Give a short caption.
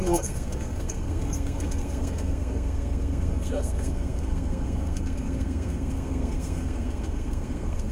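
Steady low engine and road rumble of a car being driven, heard from inside the cabin, with two abrupt cuts where the recording is edited.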